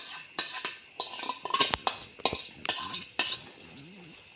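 Spoon stirring and scraping melted soap mixture in a steel pot, with a run of sharp clinks against the metal and the glass bowl, dying down after about three seconds.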